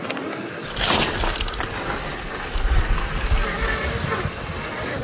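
1/8-scale YK4083 Ford Bronco RC rock crawler working over rock and gravel: a sharp crunch of stone about half a second in, then low, uneven rumbles and scraping as the tyres climb the rocks.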